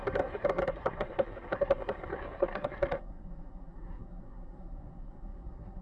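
Two-way radio crackling with a broken, rapidly clicking transmission that cuts off suddenly about three seconds in. Under it and after it, the low steady rumble of the idling fire engine.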